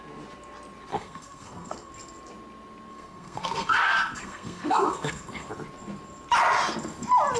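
A dog barking and yipping in about five short outbursts, starting about three seconds in. The last couple trail off into a falling whine.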